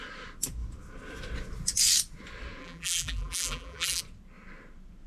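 Screwdriver bit turning the small screw back into a laundry-faucet stem to hold a new flat rubber washer: about five short scraping, clicking strokes of metal on metal, one every half second to a second.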